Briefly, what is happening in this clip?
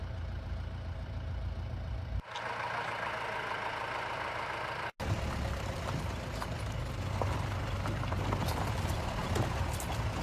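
Safari jeep's engine running, in several short clips that cut abruptly from one to the next.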